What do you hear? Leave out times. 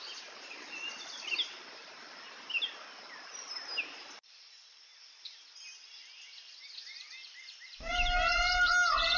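Rainbow lorikeet giving short, sharp screeching calls at scattered moments over faint outdoor background.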